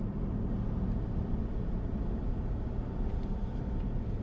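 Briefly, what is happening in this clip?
Pickup truck's engine and road noise while driving slowly, a steady low hum with a few faint clicks, heard from inside the cab.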